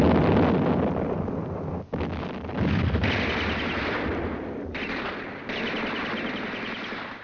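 Rapid machine-gun fire in a dense battle din, loudest at the start. It breaks off briefly about one and a half seconds in, comes back as two rattling bursts and fades near the end.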